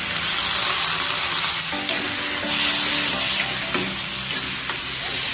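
Vegetables sizzling as they stir-fry on full flame in an iron kadhai, the sizzle growing louder about half a second in, with a few sharp clinks of the steel spoon against the pan as they are stirred.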